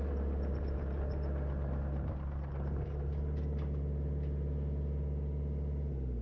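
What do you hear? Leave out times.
Volvo ECR88 midi excavator's diesel engine running steadily while the boom, arm and bucket work, with scattered clanks and knocks from the machine.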